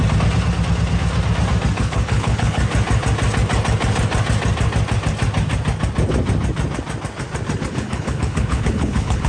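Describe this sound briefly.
Diesel engine of a sand-loaded công nông three-wheeled dump truck running under load with a rapid, even exhaust beat as it drives along. The loudness dips and swells a few times as it moves.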